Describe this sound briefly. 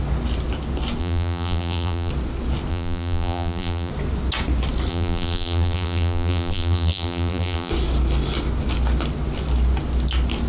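Close-miked chewing of soft bread, with wet mouth clicks and smacks scattered throughout over a steady low hum.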